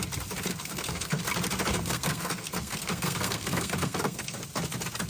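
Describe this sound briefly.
Heavy thunderstorm rain beating on the car's roof and windshield, a dense, steady patter of drops heard from inside the car.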